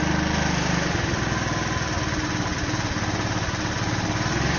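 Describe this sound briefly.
GY6 150cc single-cylinder four-stroke scooter engine being started and run, revs swelling and falling under repeated throttle blips.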